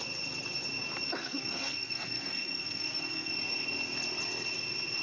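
Insects shrilling steadily in several high-pitched tones, with one short squeak falling in pitch about one and a half seconds in.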